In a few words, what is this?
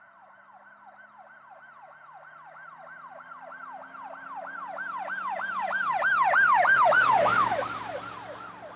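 siren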